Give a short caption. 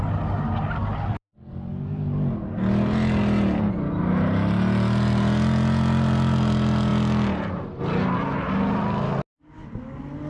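Drift cars sliding sideways, engines held high in the revs with the pitch wavering as the throttle is worked, over the hiss and squeal of the tyres. The sound comes in several short pieces, each cutting out abruptly and fading back in.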